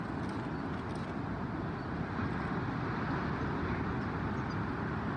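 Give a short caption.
Steady outdoor rushing noise, even and unbroken, with no bird calls standing out.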